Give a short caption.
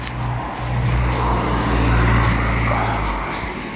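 A car driving past on the street.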